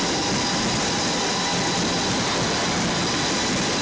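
A dense barrage of fireworks bursts, picked up by a phone microphone, blurring into one steady loud roar with no separate bangs.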